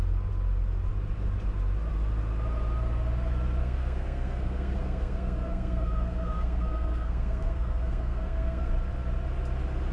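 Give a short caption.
Classic Hymer motorhome driving at town speed, heard from inside the cab: a steady engine and road hum, its pitch rising and falling now and then as the vehicle slows and picks up again.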